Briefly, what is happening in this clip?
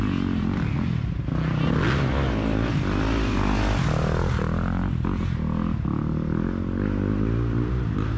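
Dirt bike engines running loud, repeatedly revving up and dropping back as several bikes ride past close by on a muddy trail.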